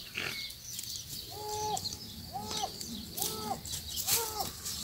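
An animal calling over and over, about once a second, starting about one and a half seconds in; each call is a short note that rises, holds and falls. It is faint, over quiet outdoor background noise.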